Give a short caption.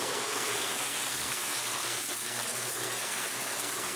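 Prewar Lionel O-gauge tinplate trains, a No. 262 steam locomotive and a No. 254 electric-outline passenger set, running on three-rail tinplate track: a steady whir of the motors and gears with a continuous rattle and clatter of wheels on the rails, over a steady low hum.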